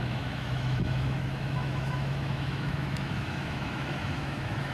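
A steady low mechanical hum over outdoor background noise, with a faint knock about a second in.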